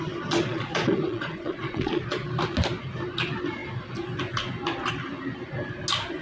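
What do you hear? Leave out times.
Close-up eating sounds of a man eating rice and fish by hand: chewing and lip-smacking, with many short, irregular wet clicks over a faint steady hum.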